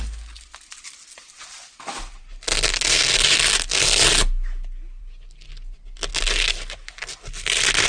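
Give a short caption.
Velcro hook-and-loop strips being peeled apart, long crisp ripping tears.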